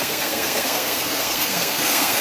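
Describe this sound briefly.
Shallow rocky stream running with a steady rush of water.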